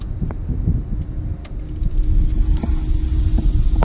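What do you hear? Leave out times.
Low rumble on the microphone, with scattered light clicks of metal tools and parts as hands work on the alternator's fasteners.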